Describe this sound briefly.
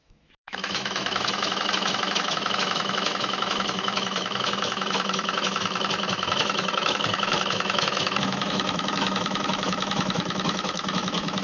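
Vintage foot-treadle sewing machine running at a steady pace as the needle stitches through fabric.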